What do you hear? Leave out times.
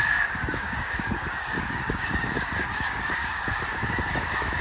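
A huge flock of snow geese calling overhead: a dense, continuous din of thousands of overlapping honks.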